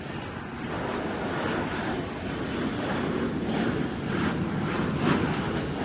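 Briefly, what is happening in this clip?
Embraer KC-390's two IAE V2500 turbofan engines on a low pass.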